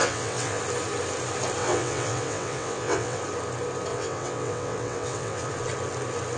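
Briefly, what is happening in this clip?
Steel spatula stirring and scraping chicken masala in a nonstick kadai.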